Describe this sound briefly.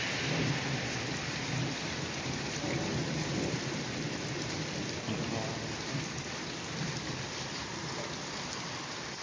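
Heavy rain pouring onto a flooded asphalt road, a dense steady hiss of drops splashing into standing water. Under it, a low rumble of rolling thunder swells and fades.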